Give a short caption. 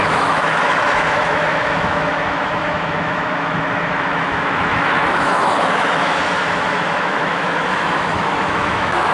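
Highway traffic going by.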